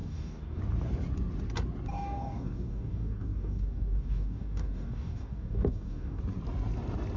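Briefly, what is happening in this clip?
A car driving.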